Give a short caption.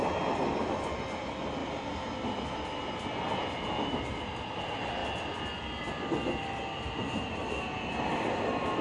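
Nishitetsu 9000 series electric train running, heard from inside the car: wheel and rail rumble with the whine of its Toshiba hybrid-SiC VVVF inverter and enclosed fan-cooled induction traction motors. Several whining tones slowly shift in pitch as the train's speed changes.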